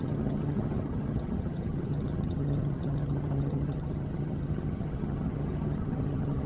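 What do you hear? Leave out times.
Helicopter engine and rotor noise heard from inside the cabin in flight, a loud, steady drone with a low hum that does not change.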